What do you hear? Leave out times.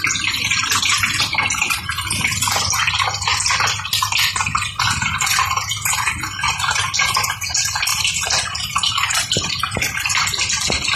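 Aquarium water bubbling: a steady stream of air bubbles and moving water breaking at the tank's surface, a faint continuous fizz of many tiny drips and pops.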